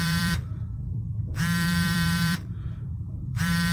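Mobile phone vibrating for an incoming call that goes unanswered: a buzz about a second long, repeating every two seconds. Three buzzes, the first already going and the last starting near the end.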